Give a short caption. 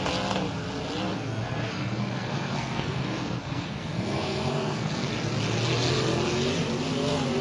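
Dirt-track race cars running laps, their engines rising and falling in pitch in waves as they pass and accelerate out of the turns.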